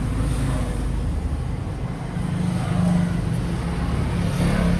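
A truck's engine running steadily under way, with tyre and road noise, heard from inside the cab. The engine hum grows a little louder about halfway through.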